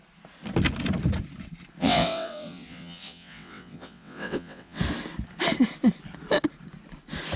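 A dog on a leash jumping down from a truck camper's doorway into deep snow: scuffing, knocks and rustling, loudest about one and a half seconds in, then short crunching steps as it wades through the snow.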